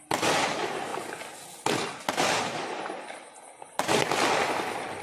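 Aerial fireworks bursting overhead: a run of sharp bangs, about one every second or two, two of them close together. Each bang trails off in a noisy tail that fades over a second or two.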